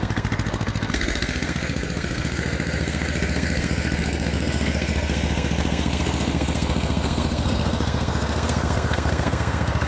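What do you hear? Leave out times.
John Deere 420 crawler's two-cylinder engine running steadily as the crawler drives through snow.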